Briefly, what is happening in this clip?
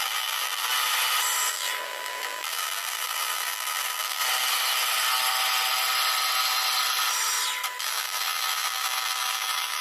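Milling machine spindle turning an end mill that cuts the valve cut-out in an aluminium piston, a steady hissing cutting noise over the spindle's hum.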